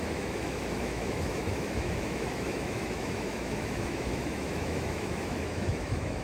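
Steady rushing water of a mountain stream, an even rush with a deep rumble underneath.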